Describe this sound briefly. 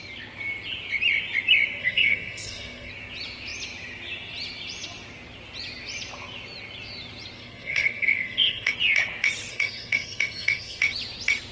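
Birds chirping and singing in short scattered calls.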